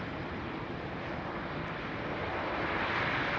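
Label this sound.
jet engine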